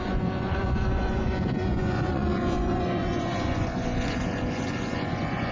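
Radio-controlled aerobatic model airplane's engine and propeller running at a steady pitch as the plane comes in to land, growing quieter about three and a half seconds in as it touches down and rolls out.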